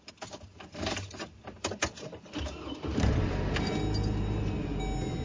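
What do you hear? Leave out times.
Keys jangling and clicking.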